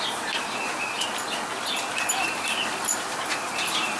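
Birds chirping outside, with many short high calls scattered throughout over a steady background hiss.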